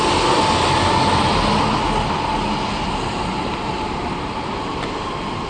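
Scania N280UB low-floor city bus's diesel engine pulling away and driving off, fading steadily as it recedes, with a thin whine over the engine noise that dips slightly in pitch.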